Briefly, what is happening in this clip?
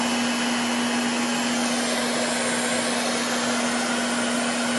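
Chicago Electric heat gun running from a cold start: its blower motor gives a steady, loud hum over rushing air.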